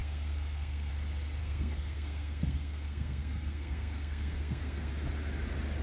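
A steady low rumble with a few faint knocks.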